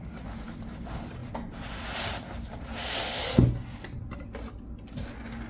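Rigid cardboard box being opened by hand: the inner box slides out of its close-fitting sleeve with a rubbing hiss that builds over a second or two. It ends in a single sharp knock about three and a half seconds in, as a part is set down on the wooden tabletop.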